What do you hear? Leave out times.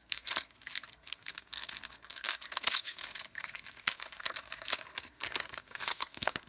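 Foil wrapper of a Pokémon TCG booster pack being torn open and crinkled.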